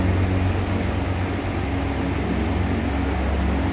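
Cheetah cub purring steadily, a low continuous purr close to the microphone.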